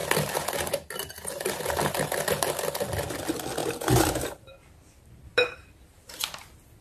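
Wire whisk beating egg yolks and sugar in a glass bowl: fast, continuous clicking and scraping of the metal wires against the glass. It stops about four seconds in.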